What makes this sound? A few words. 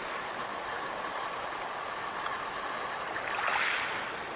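waves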